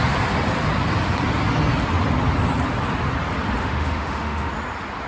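Motor vehicle noise: a steady low rumble and hiss that slowly fades away.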